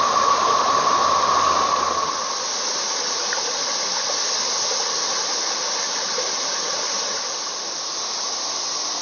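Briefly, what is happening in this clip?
Shallow rocky river rippling and rushing over stones in a steady wash of water noise.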